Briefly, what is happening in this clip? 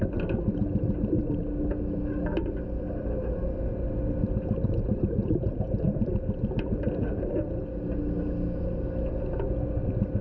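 Underwater sound heard through a camera's housing: a steady rush of seawater with the dive boat's machinery humming through the hull.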